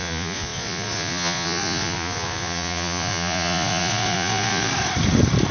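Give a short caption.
A small engine running steadily.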